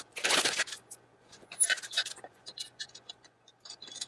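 Assembly handling noise: two short rustles of a plastic hardware bag in the first second, then scattered light clicks and ticks as the screws, hex key and frame parts are handled.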